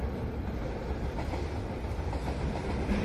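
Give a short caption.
Electric commuter train running past on the multi-track JR line, a steady rumble of wheels on rails.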